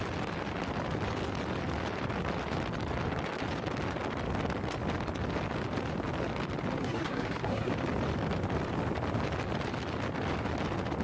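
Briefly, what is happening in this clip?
Motorcycle on the move at road speed.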